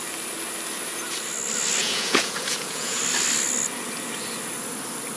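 Insects droning in the woods: a steady high-pitched whine with a buzzing call that starts and stops twice. A single sharp click a little over two seconds in.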